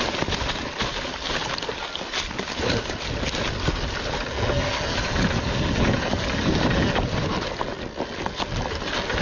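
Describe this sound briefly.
RFN electric dirt bike ridden over rocks and dry leaf litter: a steady rush of tyre and trail noise broken by many sharp knocks and clatters as the wheels hit rocks.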